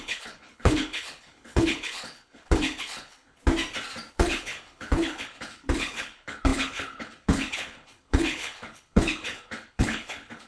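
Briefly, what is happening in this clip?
A person exercising.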